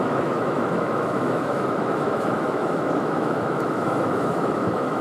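Steady running rumble of a large-scale model train, a red Rhaetian Railway electric locomotive hauling freight wagons along the track, over an even background din of an exhibition hall.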